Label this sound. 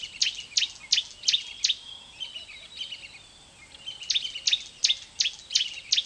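bird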